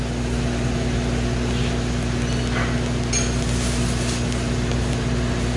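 A steady mechanical hum with a constant low drone, and a few faint clinks about one and a half, two and a half and three seconds in.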